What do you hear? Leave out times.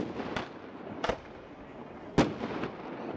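Aerial fireworks bursting overhead.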